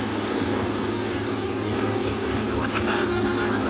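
Boat engine running steadily at a constant pitch, with voices around three seconds in.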